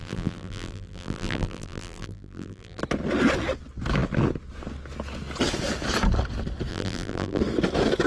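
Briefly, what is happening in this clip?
Hands rummaging through a nylon backpack, an irregular run of fabric rustling and contents shifting and scraping.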